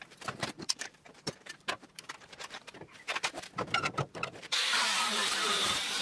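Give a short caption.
Cordless Makita angle grinder cutting through the rusty sheet steel of a car's rear wheel arch.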